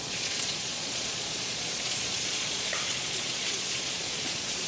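Marinated sliced steak and shrimp searing in hot pans, one of them a grill pan: a steady sizzle with a few faint crackles.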